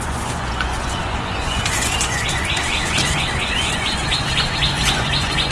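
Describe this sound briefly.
Schnauzer puppy digging and pawing in the soil of a plastic flower pot: scattered scratchy clicks, two of them sharper.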